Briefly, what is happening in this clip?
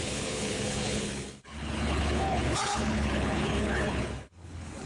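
Heavy trucks and road traffic running on a muddy road, heard as three short clips that each cut off abruptly.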